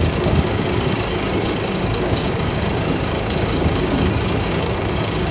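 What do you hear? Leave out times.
Kashima Rinkai Railway 6000-series diesel railcar under way, heard from inside the passenger cabin: a steady engine drone mixed with wheel and rail noise.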